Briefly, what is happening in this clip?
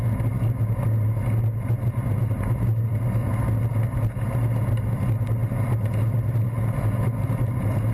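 Steady low rumble of a bicycle riding on wet pavement, picked up through a handlebar-mounted action camera, with road traffic alongside.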